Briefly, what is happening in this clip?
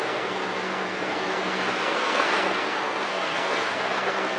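Jet ski engine running hard with a steady drone, over the rushing hiss of water spray as the craft carves tight turns.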